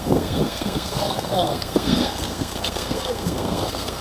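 Skis scraping and crunching on packed snow with irregular knocks as a skier sets off down the slope.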